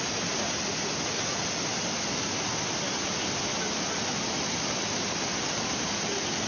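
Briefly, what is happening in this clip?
Waterfall cascading down a rocky slope: a loud, steady rush of falling water that does not change.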